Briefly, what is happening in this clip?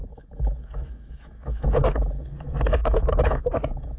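Underwater action-camera sound of a diver moving.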